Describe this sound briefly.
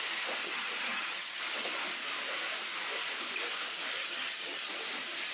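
Spray wand on a hose hissing steadily as it sprays a fine mist of liquid over a car's hood.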